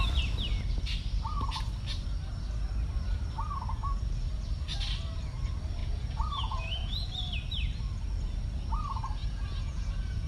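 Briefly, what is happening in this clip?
Birds calling.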